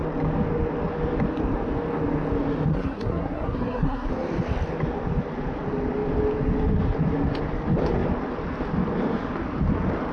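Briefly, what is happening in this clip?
Riding noise of an e-mountain bike: wind on the microphone and tyre rumble.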